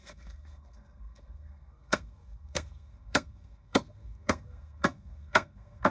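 Meat cleaver chopping through a plucked Muscovy duck carcass on a round wooden chopping block: sharp, evenly spaced blows, about three every two seconds, starting about two seconds in.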